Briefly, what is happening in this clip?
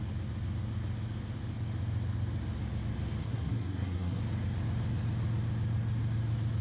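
Loaded oil train passing close by.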